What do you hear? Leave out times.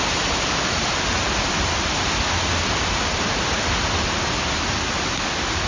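Waterfall: falling water making a steady rushing noise.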